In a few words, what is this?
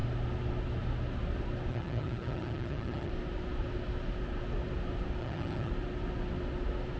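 machinery hum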